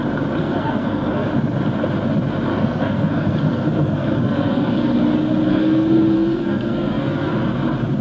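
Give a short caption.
Busy street ambience: a crowd's mingled chatter over the steady noise of road traffic.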